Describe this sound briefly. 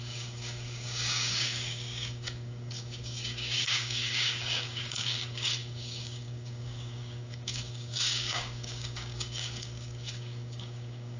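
Marker strokes on board and handling of cut board pieces on a cutting mat.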